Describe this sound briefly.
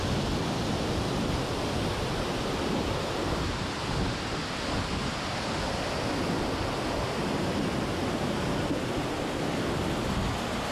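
Waterfall and its rocky stream rushing.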